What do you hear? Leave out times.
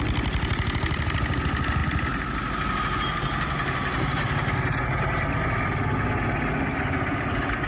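An engine running.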